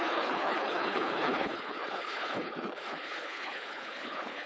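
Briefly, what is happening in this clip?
Boeing 777-300ER's GE90 turbofans in reverse thrust on the landing rollout.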